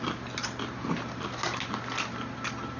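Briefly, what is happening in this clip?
Plantain chips being bitten and chewed: a string of short, quiet crunches at irregular intervals.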